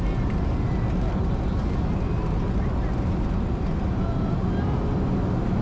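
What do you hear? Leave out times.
Steady cabin noise inside a Boeing 747-400 in flight: a loud, even rumble of engines and airflow, heaviest in the low end. Faint passenger voices lie underneath.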